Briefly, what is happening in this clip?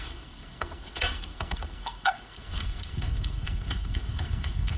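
Small screwdriver turning slotted screws into the brass cap of a mechanical box mod: a long run of small metal clicks and scrapes, a few sharper clicks among them, over a low handling rumble.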